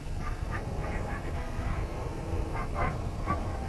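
A herd of harp seals calling on the ice: many short yelping calls, each rising and falling, several a second and overlapping, with a few longer drawn-out calls. A steady low rumble lies underneath.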